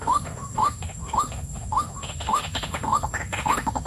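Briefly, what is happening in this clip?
White-breasted waterhen calling.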